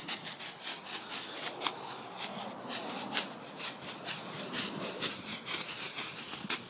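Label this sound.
plastic bag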